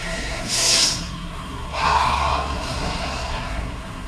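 A woman breathing audibly during a yoga flow: a short, sharp breath about a second in, then a longer, slower breath.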